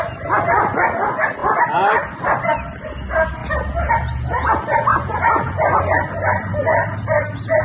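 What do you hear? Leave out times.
German Shepherd guard-barking at a protection-training helper. A few scattered barks come first.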